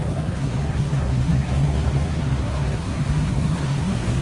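A low, steady rumble of an American muscle car's V8 engine running at slow speed in crawling traffic.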